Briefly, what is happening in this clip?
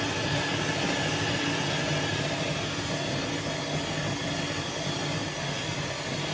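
Russell Hobbs electric hand mixer running at a steady speed, its beaters whipping double cream in a bowl.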